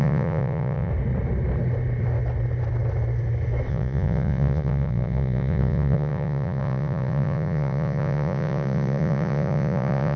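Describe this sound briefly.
Yamaha XJ900 motorcycle's inline-four engine running on track.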